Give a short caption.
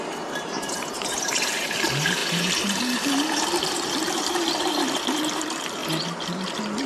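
Steady rush of a shallow, rocky river flowing.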